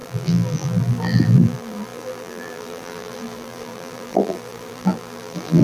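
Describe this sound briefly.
Honeybees buzzing steadily around an open hive, with a few sharp knocks and some rough handling noise as wooden hive frames are worked and lifted out.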